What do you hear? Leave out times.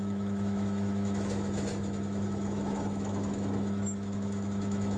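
A mill-drill running with a steady electric-motor hum while a drill bit is fed down into a steel workpiece clamped in its vise, with scraping cutting noise that comes and goes.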